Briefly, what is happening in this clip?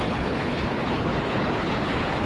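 Rushing whitewater of a steep river rapid, heard close up from a kayak on the water.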